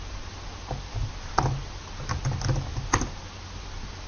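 Scattered keystrokes on a computer keyboard: a handful of separate key presses spread over a few seconds, the sharpest about one and a half and three seconds in.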